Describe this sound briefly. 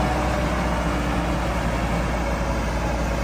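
Tractor diesel engine running steadily at an even speed.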